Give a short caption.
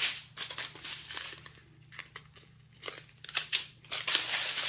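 Small plastic zip bags of diamond-painting drills crinkling as they are handled, with snips of large scissors cutting the strip of bags apart. The sound is a run of irregular crackles and clicks.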